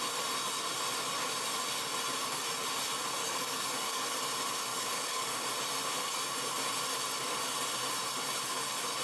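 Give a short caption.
Table saw converted for metal, with a 1725 RPM motor and pulleys slowing its 10-inch Oshlun metal-cutting blade to about 1300 RPM, dry-cutting thick steel plate.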